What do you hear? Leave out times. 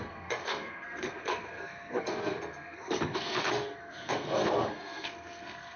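Irregular knocks, clicks and clatter of kitchen things being handled while a plastic dough scraper is fetched and brought to the dough on the countertop.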